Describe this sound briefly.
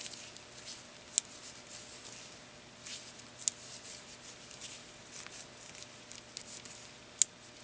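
Wooden knitting needles clicking softly and irregularly as stitches are worked around a sweater on a circular needle.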